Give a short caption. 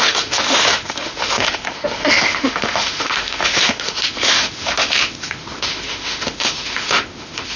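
Shetland Sheepdog tearing and crumpling brown paper wrapping with its mouth: a run of irregular rips and rustles.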